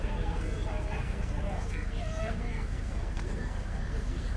Red Way, York, UK - Farndale Show Soundscape ...
Farndale Show Soundscape ... sounds from the show ground ... stood close to a falconry display team ... lavalier mics clipped to baseball cap ... the bird calling is a lanner saker peregrine hybrid ... voices ... public address system ... dogs ... all sorts of everything ... etc ...
27 August